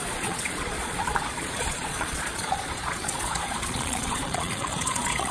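Water running from the dragon-shaped spout of a temple purification basin (temizuya) and splashing into the basin: a steady trickle with many small splashes.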